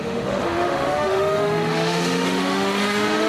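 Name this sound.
race car engine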